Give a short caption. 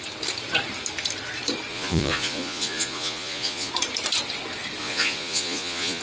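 Live hybrid magur catfish being handled by hand: wet slaps and flops on a plastic tarpaulin and into a bamboo basket, many short irregular clicks and splats.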